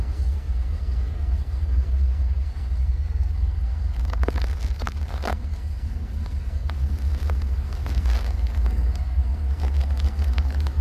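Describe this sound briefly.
Cummins ISC 8.3-litre inline-six diesel of a 2008 Pierce Saber fire truck idling steadily, a low, even rumble.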